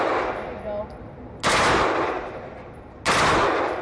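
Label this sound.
rifle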